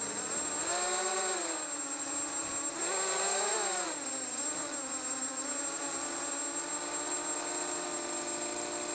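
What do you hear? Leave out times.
The brushless motors and propellers of a ZMR250 racing quadcopter whine in flight, their pitch swooping up and down again and again with the throttle, heard from a camera mounted on the quad. A steady high-pitched tone runs underneath.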